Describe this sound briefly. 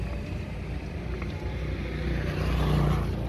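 Steady low rumble of road traffic.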